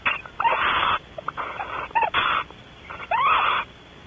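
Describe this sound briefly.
Barn owl pair calling in the nest cavity around mating.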